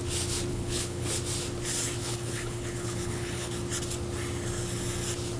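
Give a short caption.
Pencil sketching on paper: faint scratchy strokes coming in clusters with short pauses between them, over a steady low hum.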